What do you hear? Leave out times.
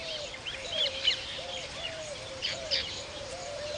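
Weaver birds chirping in short, scattered notes.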